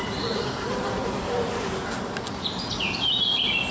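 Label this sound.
bird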